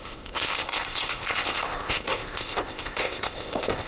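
A thin plastic colour gel and its ring holder being handled and pressed together by hand: irregular small crinkles and clicks, with a few sharper clicks.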